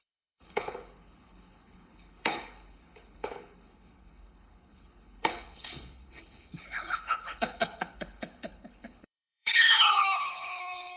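Sharp knocks and a quick run of clicks as a cat pounces on a whack-a-mole cat toy box, then, about nine and a half seconds in, a cat lets out one long, loud yowl that falls in pitch and holds.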